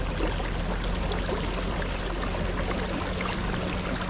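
Water rushing steadily along the hull of a kayak under way, with a steady low hum from its Newport NK300 electric kayak motor running at high power.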